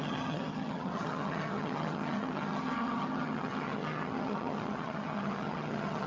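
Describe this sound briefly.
BMW M3 E46 race car engine running at speed, a steady continuous engine note.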